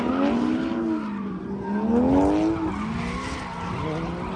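Two drift cars, one of them a Fox-body Mustang, sliding in tandem with tyres skidding and squealing. Their engines rev up and drop back with the throttle, rising sharply three times, about two seconds apart.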